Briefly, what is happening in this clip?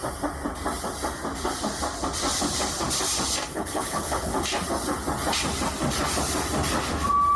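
EIR 21 vintage steam locomotive running slowly past, its exhaust beating steadily over a constant hiss of steam.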